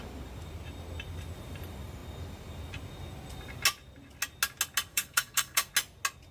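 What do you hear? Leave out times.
Sharp metallic clicks and knocks from a hand-lever seed-cracking punch working a hard pangi (kepayang) seed.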